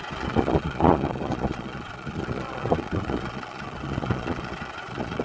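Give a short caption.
Mahindra Arjun NOVO 605 DI tractor's diesel engine running while it drives the backhoe's hydraulics as the bucket digs into soil.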